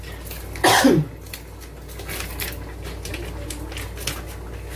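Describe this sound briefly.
Kitchen handling sounds: scattered light clicks and rustles of foil packets and utensils by a frying pan.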